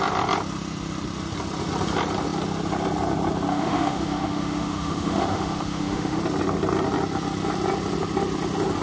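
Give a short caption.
Small gasoline engine of a vibratory plate compactor running steadily as it compacts fresh asphalt patching.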